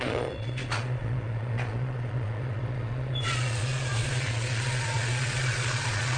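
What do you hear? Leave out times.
Kitchen sounds under a steady low hum: a few knocks of cookware.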